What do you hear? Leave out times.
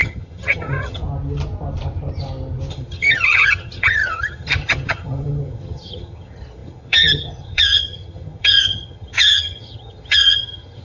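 Parakeets calling: short chirps and wavy, warbling whistles.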